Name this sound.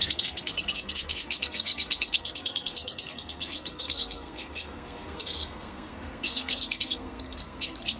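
lovebird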